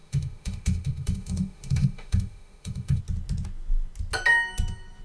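Typing on a computer keyboard: a quick, irregular run of key clicks. Near the end comes a short, bright app chime, Duolingo's sound for an answer marked correct.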